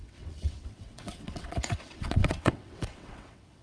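Playing cards being handled: scattered light taps and rustles of card stock with a few low bumps, densest and loudest a little past halfway.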